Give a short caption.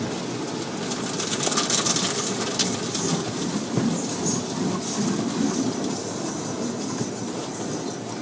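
Automatic car wash heard from inside the car.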